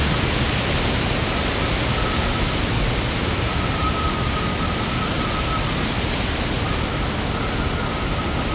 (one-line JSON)
{"title": "Ulriks, Copenhagen, Denmark - Wind on groove of reeds", "date": "2012-07-09 12:50:00", "description": "Zoom h2n placed in a groove of reeds, close to a small wooden jetty in front of Frederiks Bastions, Copenhagen. Strong wind, windjammer.", "latitude": "55.68", "longitude": "12.61", "altitude": "6", "timezone": "Europe/Copenhagen"}